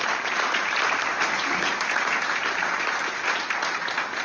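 Audience applauding: a steady spread of many hands clapping.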